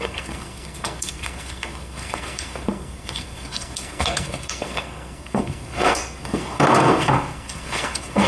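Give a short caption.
Metal hand tools, a socket wrench with extensions, clinking and knocking against the brake master cylinder's bolts and fittings in a series of separate sharp clicks.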